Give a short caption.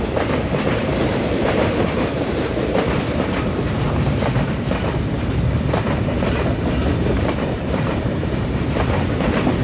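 Freight train of boxcars and lumber-loaded flatcars rolling past: a steady noise of steel wheels on rail with constant clicking over the rail joints.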